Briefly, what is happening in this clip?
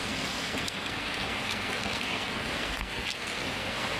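Steady rain falling, an even hiss with scattered sharp drop clicks.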